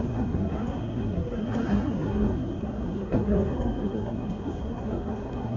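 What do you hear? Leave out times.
Inside a Singapore MRT train carriage as it pulls away from the station and runs along an elevated track: steady rumble of wheels and running gear with a low hum.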